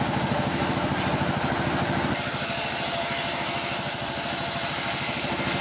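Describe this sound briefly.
Engine-driven circular sawmill running and its blade ripping a gempol log into boards, over the steady drone of the engine. A higher hiss from the cut swells and fades several times.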